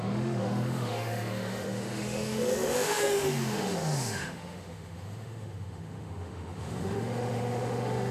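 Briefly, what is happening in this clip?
Drag-racing pickup truck engines revving.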